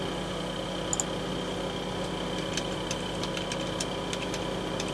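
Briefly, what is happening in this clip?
A steady mechanical hum like a fan or small motor, holding several fixed tones, with scattered light clicks from small plastic model-kit parts being handled and fitted.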